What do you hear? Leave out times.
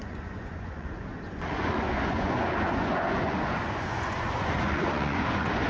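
Jet airliner engines rumbling through a takeoff roll and climb-out.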